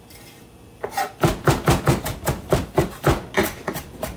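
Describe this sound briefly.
Chef's knife chopping fresh parsley very small on a cutting board.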